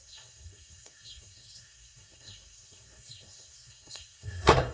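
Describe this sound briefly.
Farmyard animal sounds.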